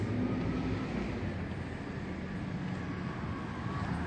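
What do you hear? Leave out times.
Transit bus engine running as the bus drives along the road: a steady low rumble that grows somewhat louder.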